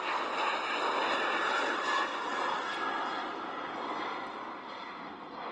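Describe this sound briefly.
Boeing 737-800's twin CFM56-7B turbofan engines at takeoff thrust as the jet lifts off and climbs away.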